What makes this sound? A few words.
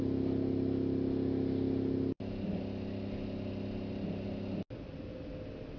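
hum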